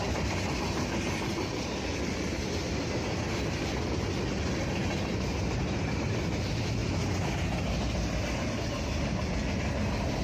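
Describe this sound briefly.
A CN freight train of lumber-loaded flatcars and covered hopper cars rolling past at close range, its wheels making a loud, steady noise on the rails.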